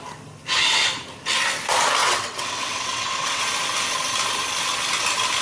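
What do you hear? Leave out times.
Toy remote-control car's small electric motor and gears whirring in three short bursts.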